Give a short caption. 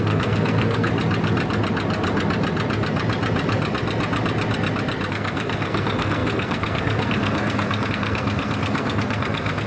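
Farm tractor engine running steadily under load during a farm-stock tractor pull, held to a constant slow pace, its exhaust pulsing rapidly and evenly with no change in pitch.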